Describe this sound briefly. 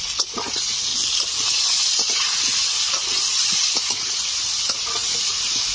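Potato pieces frying in hot oil in a kadai: a steady sizzle with scattered clinks and scrapes of a spatula stirring them.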